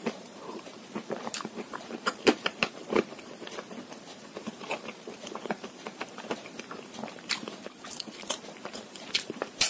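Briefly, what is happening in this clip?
A person biting and chewing chalk and Uzbek clay.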